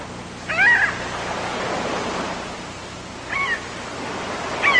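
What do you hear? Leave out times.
An animal calling again and again.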